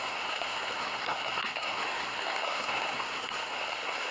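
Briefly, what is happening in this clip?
Steady rain falling, an even hiss, broken by a couple of short sharp clicks.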